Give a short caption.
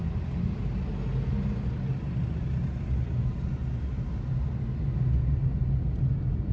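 Car engine and tyre noise heard from inside the cabin while driving.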